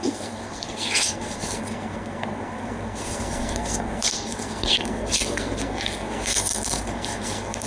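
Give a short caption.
A ripe banana being peeled by hand: the peel tears away in a series of short crackling rips.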